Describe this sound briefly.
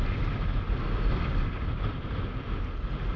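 Steady, loud wind buffeting an action camera's microphone just above choppy sea, mixed with water washing around the board.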